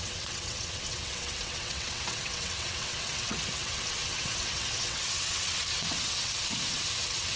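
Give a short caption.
Beef strips and sliced onions sizzling in a frying pan while being stirred with a wooden spoon, with small scattered clicks of the spoon against the pan.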